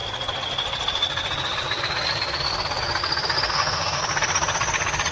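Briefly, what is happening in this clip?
Class 20 diesel locomotive, English Electric 8SVT engine, working under power as it pulls a train away, with a whistle rising steadily in pitch as it accelerates.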